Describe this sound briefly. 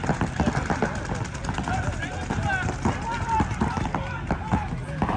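Paintball markers firing rapid strings of shots during play, many shots in quick succession, with people shouting over them.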